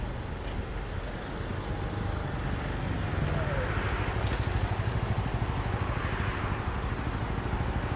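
Kymco Agility City 50 scooter's small single-cylinder four-stroke engine idling at a standstill. A motorbike rides up past it, swelling in about halfway through.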